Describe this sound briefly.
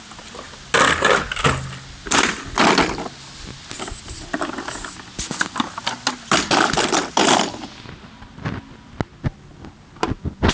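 Irregular sharp clicks and knocks.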